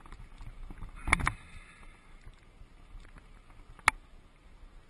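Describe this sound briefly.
Mountain bike rolling over a rocky desert dirt and gravel trail, tyres rumbling steadily, with about six sharp knocks and rattles as the bike jolts over bumps.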